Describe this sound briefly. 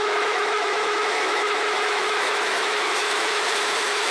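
Starship SN9's three Raptor rocket engines firing at liftoff: a loud, steady rushing roar of exhaust, thin in the deep bass.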